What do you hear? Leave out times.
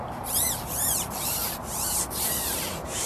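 Long carbon fishing pole being shipped out.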